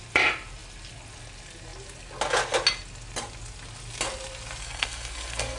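Chopped onion frying in hot mustard oil in a wok, a steady sizzle, with a metal ladle scraping and knocking against the pan as it is stirred: a sharp stroke about half a second in, a quick cluster of them around two and a half seconds in, and lighter ones after.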